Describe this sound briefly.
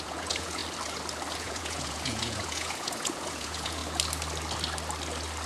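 Water running steadily from a spring fountain.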